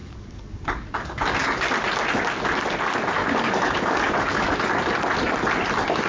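Audience applauding in a hall: a few scattered claps about half a second in, then the whole room clapping steadily until it stops near the end.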